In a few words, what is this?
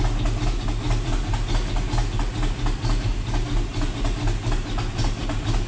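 car engine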